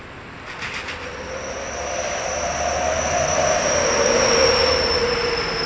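A passing train, growing louder from about half a second in, with a long, steady high squeal of wheels on rail over a lower wavering tone.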